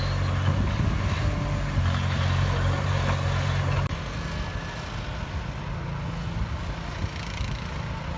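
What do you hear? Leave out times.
Diesel engine of a small crawler bulldozer running steadily as it pushes dirt.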